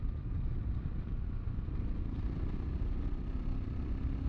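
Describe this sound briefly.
Steady rumble of a motorcycle under way, with wind noise on the rider's helmet microphone.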